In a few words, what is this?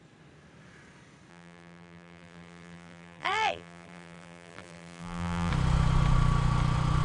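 motor scooter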